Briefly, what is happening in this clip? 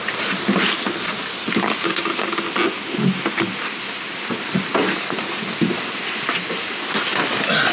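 Irregular metal clinks and knocks from a gearbox hanging on a block and tackle as it is guided down into a tracked vehicle's cab.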